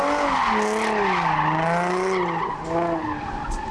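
Nissan Z drift car sliding around a cone, its engine revving up and down in waves with the throttle over the noise of tyres skidding and squealing on asphalt. Near the end the engine settles to a steadier, lower note.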